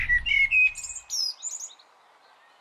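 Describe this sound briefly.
Birds chirping and calling in short, quick high notes with sliding pitch.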